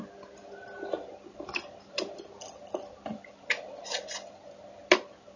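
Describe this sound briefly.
Irregular small clicks and taps of hand work, a few of them sharper and louder, over a faint steady hum.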